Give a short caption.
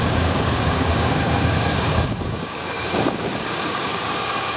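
Chevrolet Silverado 2500HD pickup's engine idling steadily, heard close up with the hood open.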